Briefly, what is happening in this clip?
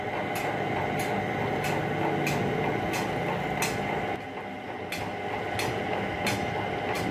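Steady hum of lathe and workshop machinery.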